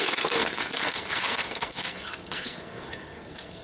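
A trading-card booster pack wrapper being torn open and crinkled: a quick run of crackling rustles that dies down after about two seconds.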